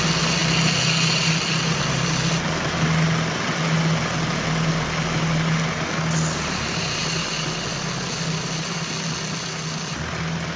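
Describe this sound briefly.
Small DC motor of a 3D-printed belt sander running steadily with a low hum, the belt whirring as a steel screwdriver tip is held against it and ground with a hiss. The hiss shifts in brightness a few times as the tip is worked on the belt.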